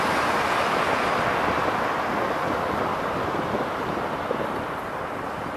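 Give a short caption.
Wind rushing over a car-roof-mounted camera's microphone, mixed with the car's road and tyre noise as it drives.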